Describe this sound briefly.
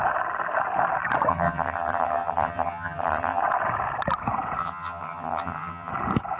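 Water gurgling and sloshing close to the microphone: a steady hiss with many irregular clicks and low thumps.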